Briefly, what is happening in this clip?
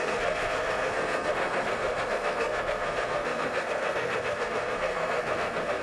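Seat-and-guide machine spindle driving a cutoff tool down onto a valve guide in a small-block Chevy cylinder head, trimming the top of the guide. A few light clicks come first.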